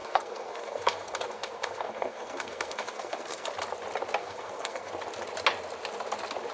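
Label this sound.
wood fire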